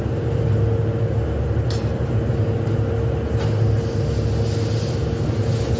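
Steady drone of factory machinery: a low hum with a constant higher tone running under it. A couple of brief, sharp noises come about one and a half and three and a half seconds in.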